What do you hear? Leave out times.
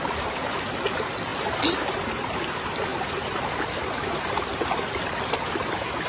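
Small stream flowing steadily, a constant trickling rush of water. A few faint ticks sit on top.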